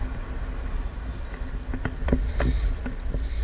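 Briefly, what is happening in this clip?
Airflow buffeting the camera's microphone during a tandem paraglider flight: a steady low wind rumble.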